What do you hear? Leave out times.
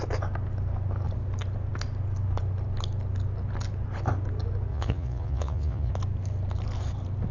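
Close-miked eating sounds of a person eating rice and curry by hand: wet chewing and mouth smacks with scattered short sharp clicks, over a steady low hum.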